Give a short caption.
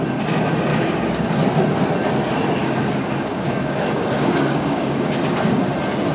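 CSX freight train of autorack cars rolling past: a steady rolling noise of steel wheels on the rails, with a few sharper clicks along the way.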